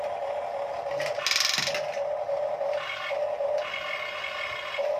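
Toy RC excavator's small electric motor and plastic gears whirring steadily, with a short rattle about one and a half seconds in.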